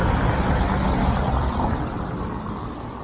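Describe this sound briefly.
A vehicle in street traffic passes close by.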